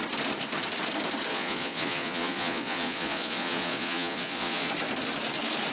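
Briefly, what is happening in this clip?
Hail and heavy rain pelting down: a dense, continuous clatter of many small impacts.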